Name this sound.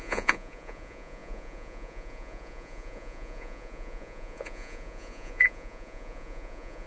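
car touchscreen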